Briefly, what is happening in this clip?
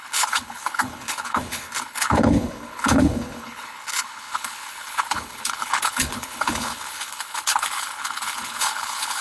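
Irregular clicks, light rattles and rustling of hands working electrical cables and wires into a metal breaker panel.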